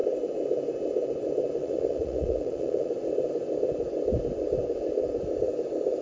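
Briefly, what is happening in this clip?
Radio-controlled dump truck running over dirt: a steady, rough drone with a high motor-and-gear whine on top.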